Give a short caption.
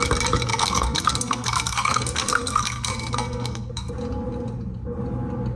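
A straw stirring a powdered greens drink into water in a tall drinking glass.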